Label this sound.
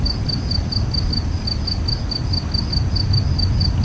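cricket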